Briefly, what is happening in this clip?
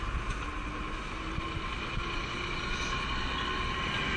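Road traffic going round a roundabout.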